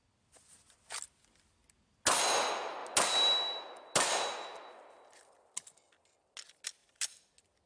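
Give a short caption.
Four pistol shots.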